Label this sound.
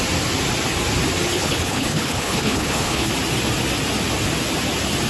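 waterfall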